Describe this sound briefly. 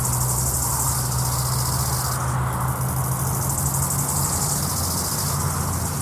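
An AŽD 71 level-crossing warning bell rings steadily while the crossing is closed for an approaching train.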